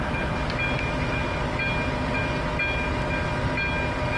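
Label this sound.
crossing bell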